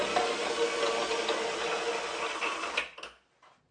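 Wooden toothed ratchet wheel of a home-made screw test press spinning fast, its pawl clattering quickly over the teeth. The clatter stops abruptly about three seconds in.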